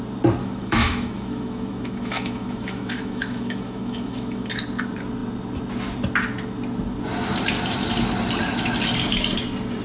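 A hen's egg cracked against the rim of a glass mixing bowl: two sharp knocks about half a second in, then a few small ticks as the shell is opened. Later a tap runs for about two and a half seconds.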